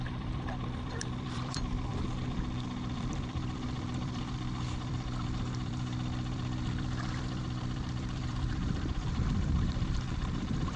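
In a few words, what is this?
engine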